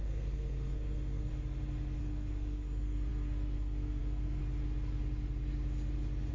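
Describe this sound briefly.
A MAZ-203 city bus heard from inside the passenger cabin, its engine rumbling as it pulls away from a stop.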